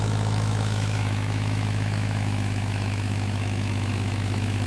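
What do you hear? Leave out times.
Diesel tractor engine running steadily while working a flooded paddy field, heard from the seat close to its vertical exhaust stack.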